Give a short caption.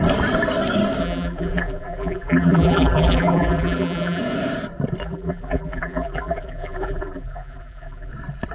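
A scuba diver breathing underwater through an Atomic regulator: each exhalation sends a rush of bubbles out of the exhaust, with the hiss of air on each inhalation. There are several breaths.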